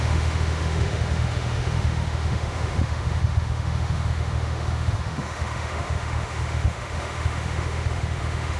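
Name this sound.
tractor engine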